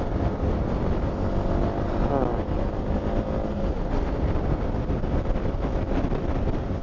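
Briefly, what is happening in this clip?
Yamaha MT-15's 155 cc single-cylinder engine under way.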